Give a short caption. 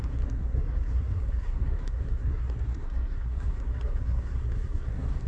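Steady low rumble of an Amtrak passenger train running at speed, heard from inside the coach: wheels on rail and running gear.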